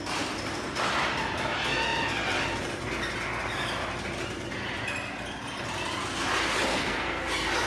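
LiftMaster garage door opener running as the garage door opens, a steady mechanical running noise that steps up about a second in.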